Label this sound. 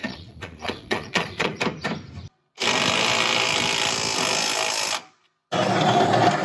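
drill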